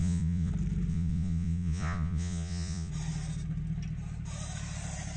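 Engine of a plow-fitted SUV running on tire chains, driving slowly past with a steady low hum that fades gradually as it pulls away.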